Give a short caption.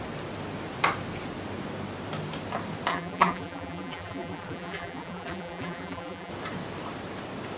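Irregular small clicks and taps of a small screwdriver and tiny screws on an opened laptop's metal case, the hard-drive bracket screws being taken out.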